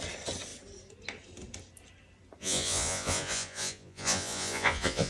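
A sheet of craft paper being handled, rubbed and pressed against a wooden tabletop. There is a denser rustle about two and a half seconds in, then scattered small taps and rubs.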